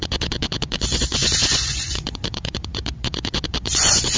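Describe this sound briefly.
Three short hissing squirts from a pump bottle of white face cream being dispensed.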